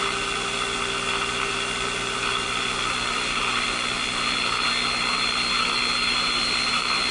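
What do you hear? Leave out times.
The speaker of a five-tube AA5 valve radio hisses with static over a low mains hum while its trimmer is adjusted during alignment.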